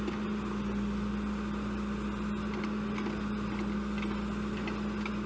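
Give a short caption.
John Deere 4045T four-cylinder turbo diesel engine of a 310SG backhoe running steadily with an even, unchanging hum.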